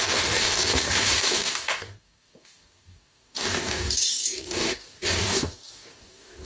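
Plastic bag of Epsom salt crinkling as it is handled for about two seconds. Then disposable plastic gloves rustle in two short spells as the hands are brushed off.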